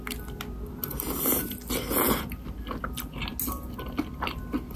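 A person eating a mouthful of mala xiang guo (glass noodles and cabbage): chewing and mouth sounds, loudest in two short bursts about one and a half seconds in, followed by light clicks of metal chopsticks and spoon.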